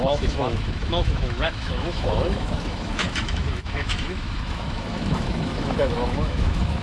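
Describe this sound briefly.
Steady low rumble on a small fishing boat, with muffled talk at times and a few sharp clicks.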